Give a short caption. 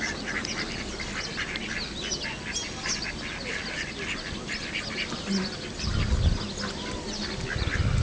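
A group of mallards on the water quacking, many short calls overlapping throughout.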